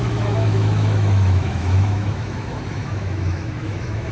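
A vehicle engine running with a steady low hum, a little quieter from about one and a half seconds in.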